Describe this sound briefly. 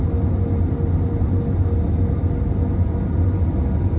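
Airbus A320 cabin noise: a steady, loud low rumble of the engines and airflow, with a faint steady whine above it.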